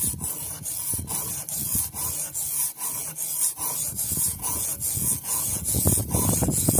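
Butter knife being sharpened on a whetstone: the blade scrapes back and forth across the stone in repeated gritty strokes, with a short pause about two and a half seconds in.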